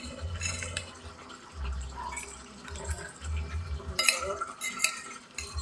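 Metal fork and spoon clinking and scraping against a glass plate while scooping up cooked vegetables, in scattered sharp clinks, a few near the start and more about four seconds in, with chewing in between.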